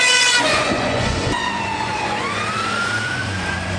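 Fire engine siren sounding as the appliance passes: a blaring pitched blast at the start, then a wail whose pitch rises slowly through the second half. The fire engine's engine runs underneath.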